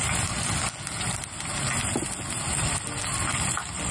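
Tempura of bracken and ostrich-fern fiddleheads deep-frying in a pan of oil, a continuous sizzle, over a low rumble.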